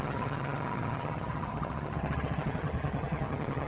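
Motorcycle engine running with an even, rapid pulse. About two seconds in, the pulsing grows louder and more marked for a second or so, then settles back.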